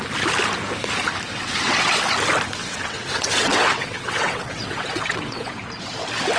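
Small river waves washing onto a sandy beach, the rush of water rising and falling in repeated swells.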